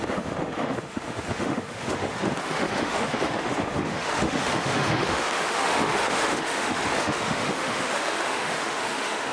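Wind gusting across the microphone: a rushing noise that rises and falls, swelling for a while about five and a half seconds in.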